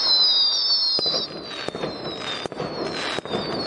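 Fireworks going off: several sharp bangs over a rough crackling rumble, with high whistles that fall slowly in pitch.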